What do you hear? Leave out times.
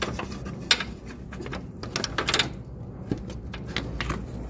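Hand ratchet and socket working on the A/C compressor's mounting bolts.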